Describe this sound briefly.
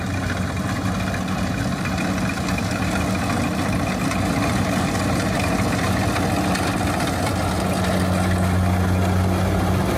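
Kubota DC-70 combine harvester running steadily while it cuts rice: a diesel engine's steady hum under the clatter of the header and threshing machinery.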